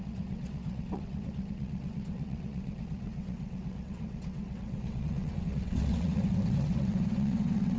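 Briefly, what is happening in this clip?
Engine driving an antique circular sawmill, running steadily with a rapid, even pulse while the blade spins free.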